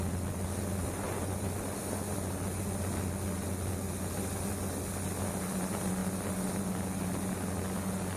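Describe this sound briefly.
FreeX quadcopter's electric motors and propellers droning steadily, heard from the camera mounted on the drone.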